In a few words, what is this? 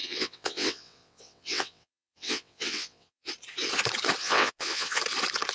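chip eating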